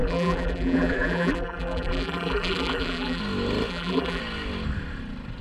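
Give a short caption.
Honda MTX two-stroke dirt bike engine revving up and down.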